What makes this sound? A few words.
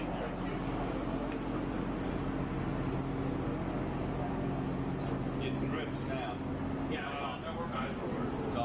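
machine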